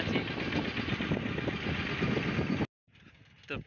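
Loud rumbling noise of a vehicle with voices under it, cut off abruptly about three seconds in, followed by short bits of voice near the end.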